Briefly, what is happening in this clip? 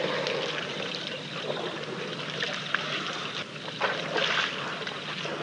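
Water splashing and trickling at a waterhole, in uneven surges.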